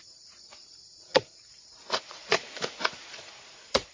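Sharp clicks and cracks of a hooked harvesting sickle working at an oil palm fruit bunch and its spiny frond stalks: one loud crack about a second in, a quick run of clicks after two seconds, and one more near the end. A steady high-pitched drone of insects runs underneath.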